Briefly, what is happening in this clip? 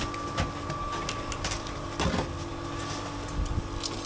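Occasional sharp knocks and clinks of block-laying work, concrete blocks and a trowel being handled.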